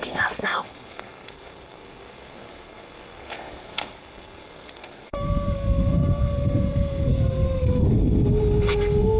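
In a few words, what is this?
howl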